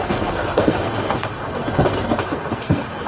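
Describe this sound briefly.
Racing pigeons cooing inside their loft.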